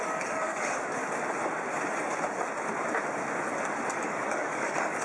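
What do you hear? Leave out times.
Tsunami floodwater surging through a town, with a loud, continuous roar of rushing water and churning debris as wooden houses are crushed and swept away.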